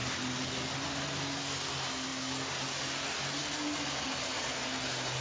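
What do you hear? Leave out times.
Pulling tractor's engine running flat out as it drags a weight-transfer sled.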